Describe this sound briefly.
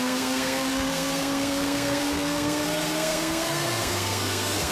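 A KAI T-50-family jet's single turbofan engine spooling up on start.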